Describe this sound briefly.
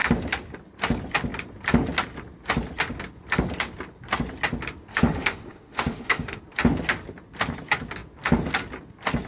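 Fly-shuttle handloom weaving.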